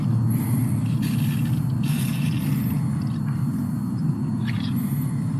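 Handheld pump sprayer spraying herbicide onto a freshly cut shrub stump in a few short hisses, over a steady low outdoor rumble.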